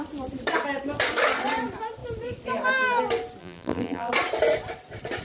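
Cutlery and dishes clinking repeatedly during a meal, with voices in the background.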